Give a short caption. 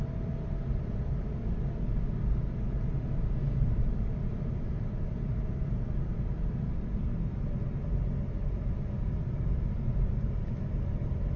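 Car driving along a paved road, heard from inside the cabin: a steady low rumble of engine and tyres, with a faint whine that drifts slowly up and down in pitch.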